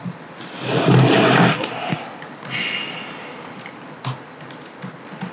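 Scattered key taps and clicks on a MacBook laptop keyboard. About half a second in there is a louder, breathy rush of noise lasting about a second.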